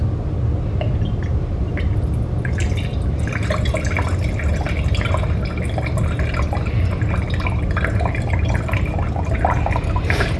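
Wine pouring from the bottle through a clear pourer spout into a glass: a trickling, gurgling stream that starts about three seconds in, after a few faint clicks.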